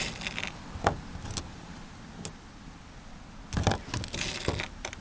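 Metal dummy .45 Colt cartridge cases clinking against one another as they are picked over in a cardboard box: a few light, ringing clicks, then a short burst of clinks and rummaging about four seconds in.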